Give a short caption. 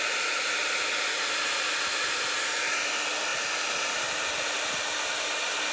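Heavy-duty hair dryer running, a steady rush of air.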